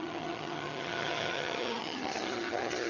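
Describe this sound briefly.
Endurance racing car engine running at high revs as the car passes.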